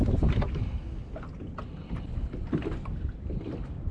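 Wind rumbling on the microphone, with a few short clicks and knocks of fishing gear being handled.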